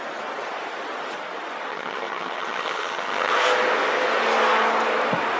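Steady street traffic noise. A car passes close by, its sound swelling from about two and a half seconds in and easing off near the end.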